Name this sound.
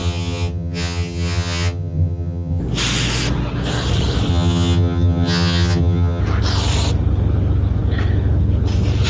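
spray paint can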